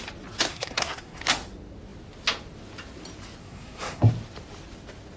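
Paper documents being torn up in several quick rips over the first two and a half seconds, then a low thud about four seconds in as a person drops from an office chair to the floor.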